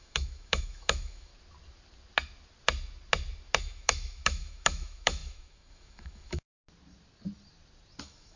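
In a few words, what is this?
wood chopping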